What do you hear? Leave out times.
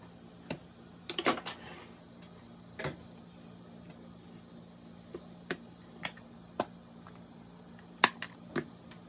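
Irregular clinks and clicks of a ceramic plate and cutlery knocking on a kitchen counter as a wrap is handled and cut, about a dozen spread through, some in quick clusters, over a steady low hum.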